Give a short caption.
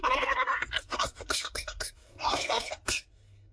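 Exaggerated, high-pitched laughter in several runs of quick 'ha' pulses, broken by short clicks.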